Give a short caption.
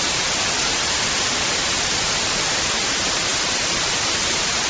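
A loud, steady hiss like white noise, unchanging throughout, with no splashes, voices or other events standing out.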